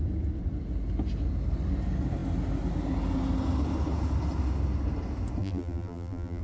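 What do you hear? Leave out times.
A car driving, with a steady low rumble of road and engine noise.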